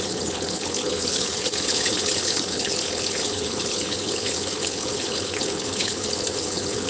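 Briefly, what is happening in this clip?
Potatoes, wet from their soaking water, sizzling steadily in hot oil left over from frying onions.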